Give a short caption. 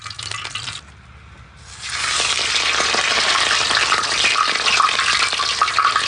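Goose pieces frying in hot oil in a large steel frying disc.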